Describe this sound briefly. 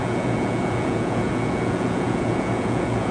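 Steady railway-station hum: an even low drone with a faint, thin high whine above it, and no distinct events.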